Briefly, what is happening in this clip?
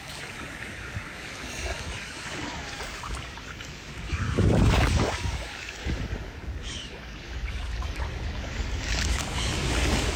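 Small waves of the calm Baltic Sea lapping softly at a sandy shore, with wind rumbling on the microphone.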